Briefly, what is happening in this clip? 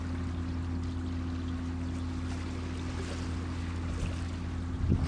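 A boat engine running with a steady low hum, over a haze of water noise.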